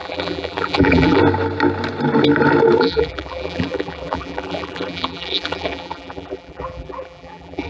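Tall reeds and undergrowth rustling and crackling as someone pushes through them on foot. About a second in, a louder low droning sound with a steady pitch lasts about two seconds and then stops. The rustling goes on more quietly after it.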